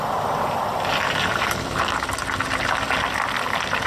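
Car tyres rolling slowly over gritty asphalt: a steady hiss that turns into a busy crackle about a second in.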